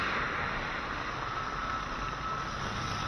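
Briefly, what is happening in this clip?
Road traffic: vehicles passing by over a steady hiss.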